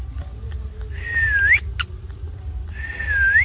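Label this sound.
monkey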